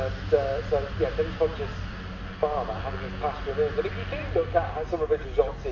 Silverstone Circuit, Towcester, UK - british motorcycle grand prix ... 2021
moto three free practice one ... maggotts ... dpa 4060s to MixPre3 ...
27 August 2021, 09:00